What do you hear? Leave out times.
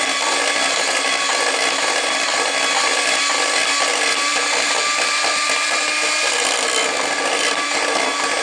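Electric hand mixer running, its beaters creaming butter and agave nectar in a glass bowl. The motor's whine shifts in pitch a few times over a constant clatter and scrape of the beaters against the glass.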